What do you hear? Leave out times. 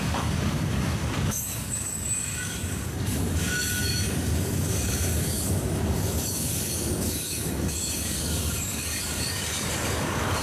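Freight train of steel-coil cars rolling past, the wheels clattering over the rails.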